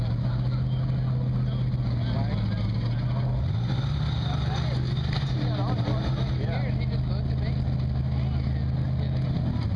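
Competition rock buggy's engine running under throttle at high, steady revs, stepping up in pitch about three and a half seconds in and holding there.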